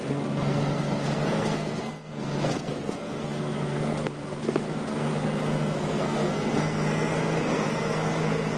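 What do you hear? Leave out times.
Log skidder's engine running steadily, heard from inside the operator's cab.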